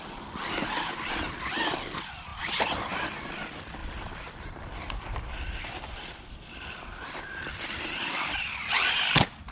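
Electric motor of a 1:12 Rlaarlo AM-D12 RC desert buggy whining up and down in pitch as it is throttled on and off, with its tyres scrabbling on loose dirt. Near the end a sharp, loud crash as the buggy hits the ground and tumbles, followed by a smaller knock.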